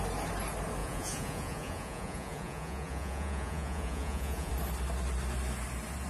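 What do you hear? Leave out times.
Heavy diesel trucks running through a bend, with a steady low engine rumble and a few short hisses that sound like air brakes.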